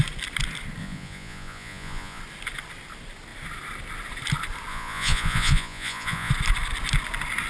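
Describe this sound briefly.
Snowboard sliding and turning through powder snow, an uneven swishing hiss, with a few dull knocks.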